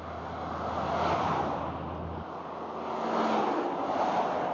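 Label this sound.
car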